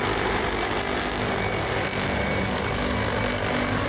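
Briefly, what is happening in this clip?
Large four-rotor agricultural seeding drone hovering just above the ground.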